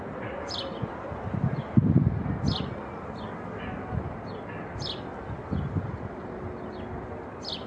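A bird repeating a short, sharp chirp that falls in pitch, about once every two seconds, over a steady background hum broken by a few brief low rumbles.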